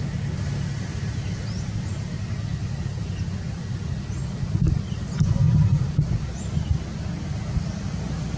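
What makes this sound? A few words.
vehicle engine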